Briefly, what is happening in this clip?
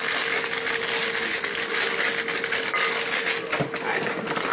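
Plastic sleeve of Ritz crackers crinkling as crackers are shaken out of it into a bowl, with many small clicks of crackers landing.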